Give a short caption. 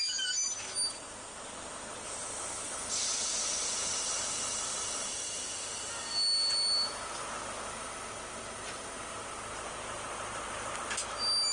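A slow work train rolling past, its Colas Rail diesel locomotive engine running steadily under the rumble of the wagons.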